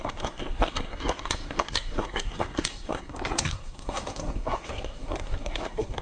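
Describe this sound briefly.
A person biting and chewing soft steamed dumplings, with many small mouth clicks.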